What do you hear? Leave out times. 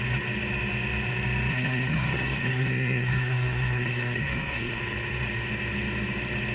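Suzuki GSX-R750 sportbike's inline-four engine under way.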